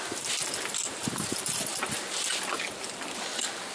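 A few light, scattered metal clinks and rattles of a rope being tied onto a hanging swivel and ring.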